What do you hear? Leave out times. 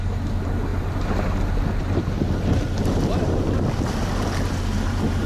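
Wind buffeting the microphone on a fishing boat at sea, over a steady low engine hum.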